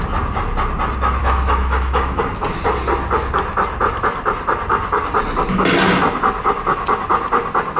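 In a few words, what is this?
dog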